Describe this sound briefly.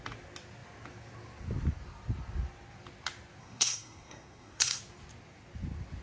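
A screwdriver and small screws clicking and tapping as a small circuit board is unscrewed from inside an opened Sony CFS-1133S cassette boombox. Scattered light clicks and soft handling knocks.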